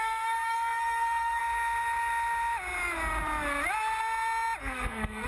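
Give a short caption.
Pro Boat Voracity RC boat's brushless electric motor whining under load, with spray hissing.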